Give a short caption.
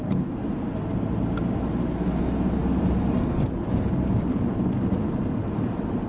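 Bus running along the road, heard from the driver's cab: a steady low engine and road rumble with scattered rattles and clicks.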